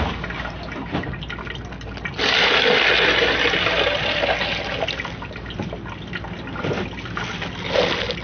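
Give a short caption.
Leach-tank circulation running: liquid pumped back through a return pipe and splashing steadily into a tub of solution, with scattered small clicks and rustles.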